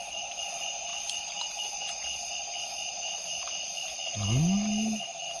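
Steady chorus of night insects, several trilling at different pitches, one of them pulsing evenly. About four seconds in, a person gives a short hum that rises in pitch and holds for under a second.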